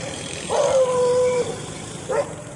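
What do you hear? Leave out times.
Stray dogs barking at a passing motorcycle.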